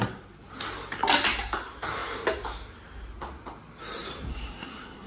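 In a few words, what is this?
handling noise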